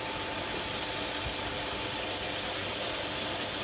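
Puffed corn-and-rice snack extruder running steadily as it pushes out a continuous rope of puffed snack: an even machine hum with a constant tone over it.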